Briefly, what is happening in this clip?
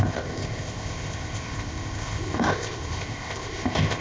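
Banana leaf and plastic food-prep gloves rustling and crinkling as a sticky-rice banana parcel is folded and pressed into its leaf wrapping, with a few sharp crackles.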